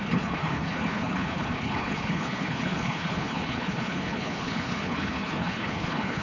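Cars of a manifest freight train rolling past: a steady, mostly low-pitched noise of steel wheels on the rails, without distinct clicks.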